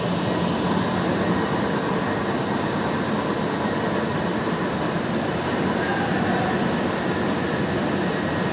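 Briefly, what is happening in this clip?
Tea-processing factory machinery running: a loud, steady mechanical drone of motors and machines, with a faint whine on top.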